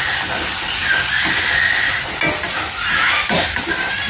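Crickets simmering in fish-sauce glaze in a wok over low heat: a quiet, steady sizzle and bubble. A single sharp click sounds about halfway through.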